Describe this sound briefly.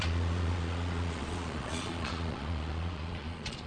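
Hammer tapping on the metal parts of a heavy truck's drum-brake assembly.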